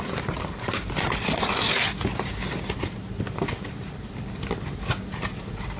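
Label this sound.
blister pack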